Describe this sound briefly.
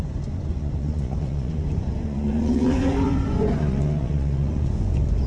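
Nissan B12 car engine heard from inside the cabin while driving, running steadily.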